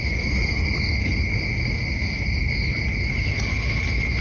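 Night insect chorus: a steady, unbroken high trill over a low rumble.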